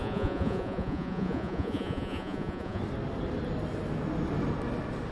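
Outdoor crowd ambience: a steady background din with faint, indistinct voices in the distance.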